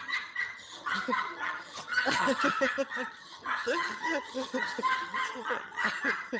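Audience laughing, several people chuckling in quick repeated bursts, overlapping throughout.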